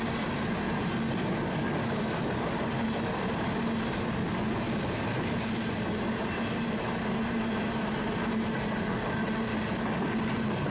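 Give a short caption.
Coal cars of a CSX freight train rolling past on curved track: a steady rumble and rattle of steel wheels on the rails, with a steady low hum underneath.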